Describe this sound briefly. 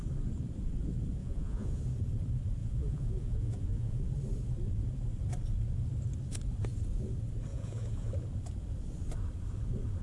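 A steady low rumble, with scattered clicks and rubbing from a GoPro camera and its clamp mount being handled close to the microphone.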